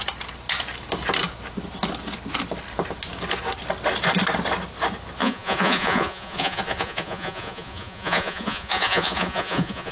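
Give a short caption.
Hand work on a plastic fog-light housing and its bracket: irregular small clicks, taps and rattles as the bracket is fitted over a carriage bolt and the nut is turned with needle-nose pliers.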